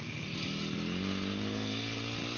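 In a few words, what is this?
dirt bike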